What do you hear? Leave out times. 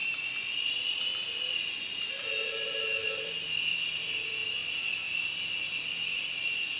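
X20 two-channel toy RC helicopter's electric motors and rotors running in flight, a steady high-pitched whine that wavers slightly in pitch as it lifts off the table and hovers.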